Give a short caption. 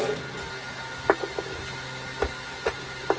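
Scattered light clicks and taps of small tools and parts being handled on a wooden workbench.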